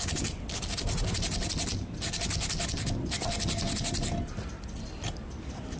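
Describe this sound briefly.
Hand scrubbing of a kerosene pressure lamp's metal fuel tank, a rapid hissing rub in runs of strokes with short pauses.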